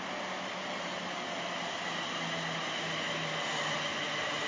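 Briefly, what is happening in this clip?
London Northwestern Railway Class 350 electric multiple unit running through the station.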